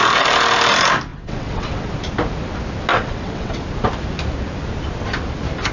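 A power drill driving a screw into a wooden top plate, running for about a second and stopping abruptly, followed by scattered light clicks and knocks of wood and tool handling.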